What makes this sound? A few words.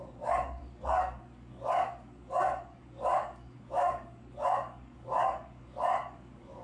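dog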